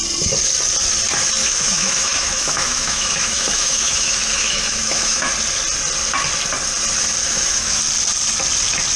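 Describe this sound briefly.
Chopped tomatoes and garlic sizzling in hot oil in a pan, stirred with a wooden spoon, with a few light knocks against the pan.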